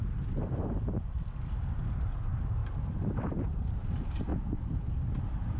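Wind buffeting the microphone on a moving bicycle, a steady low rumble with a few brief knocks or rattles over it.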